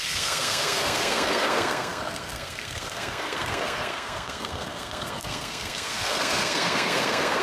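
Small waves breaking and washing up a shingle beach, swelling once about a second in and again, louder, near the end.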